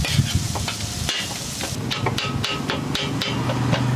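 Cleaver and metal tongs chopping meat on a hot steel flat-top griddle. At first the meat is sizzling, then from about halfway there are quick metallic clacks and scrapes of the blade against the griddle, several a second, with a slight ring.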